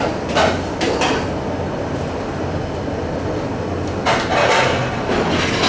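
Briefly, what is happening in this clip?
Kitchen clatter: metal utensils and pans clanking and scraping in several bouts, over a steady background hum.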